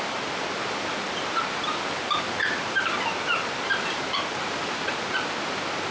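About a dozen short, high chirping animal calls in quick succession over a few seconds, starting near one and a half seconds in, over a steady background hiss.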